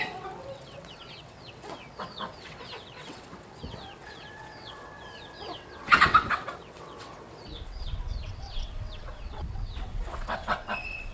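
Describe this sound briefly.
Farmyard chickens clucking and chirping.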